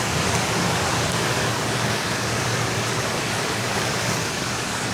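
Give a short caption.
Steady low hum of a running vehicle engine.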